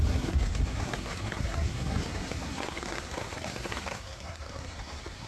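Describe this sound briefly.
Steady rain pattering on the fabric of a pop-up hunting blind.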